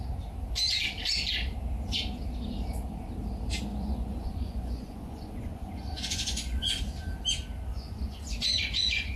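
Wild birds giving short, scratchy calls and chirps in three clusters: about half a second in, around six and a half seconds in, and near the end. A low steady rumble runs underneath.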